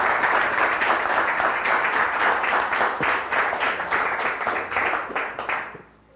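Audience applauding, many hands clapping at once; the applause dies away about five and a half seconds in.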